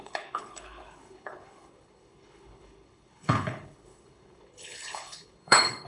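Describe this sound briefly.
A stainless steel mixer jar and a wooden spatula knocking and scraping against a nonstick kadai as rice batter is poured in and stirred.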